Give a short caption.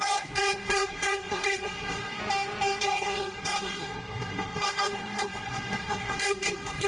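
Truck horns honking as a convoy of lorries passes.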